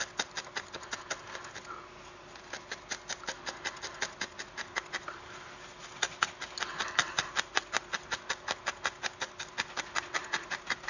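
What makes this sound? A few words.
felting needle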